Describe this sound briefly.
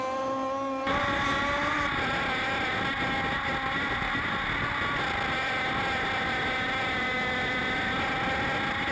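Small two-stroke gas engine of a radio-controlled F1 outboard racing boat running at high revs, its pitch wavering up and down as the throttle and load change.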